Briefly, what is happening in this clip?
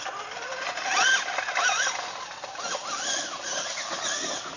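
Tamiya Midnight Pumpkin electric RC monster truck driving over dirt and weeds: the whine of its brushed electric motor and gearbox, rising and falling in pitch as the throttle comes on and off.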